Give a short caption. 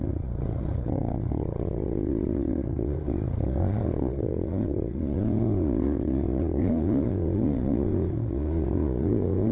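Dirt bike engine revving up and down with the throttle as it is ridden hard.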